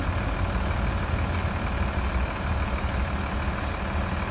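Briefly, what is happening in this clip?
Mercedes-Benz intercity bus's diesel engine idling steadily with a deep, even rumble.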